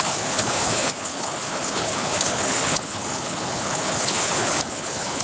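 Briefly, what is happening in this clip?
Steady rushing outdoor background noise with a high hiss, and a few light clicks of chopsticks and a spoon against bowls and a metal pot.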